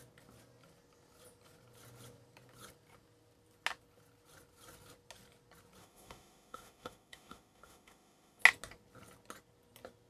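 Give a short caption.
Wire balloon whisk beating batter in a stainless steel bowl, its tines clicking against the metal now and then.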